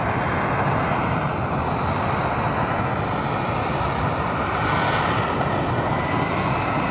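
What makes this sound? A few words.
jet engine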